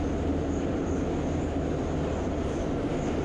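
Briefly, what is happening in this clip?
Metro train running, heard from inside the carriage: a loud, steady noise of wheels on rails and traction motors, with a constant low hum.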